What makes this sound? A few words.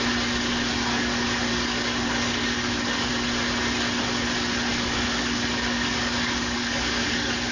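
washing machine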